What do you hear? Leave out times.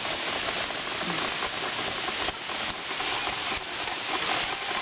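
Heavy rain falling in a storm: a steady, dense hiss of many drops.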